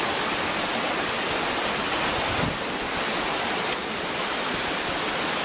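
Waterfall rushing steadily: a constant, even hiss of falling water.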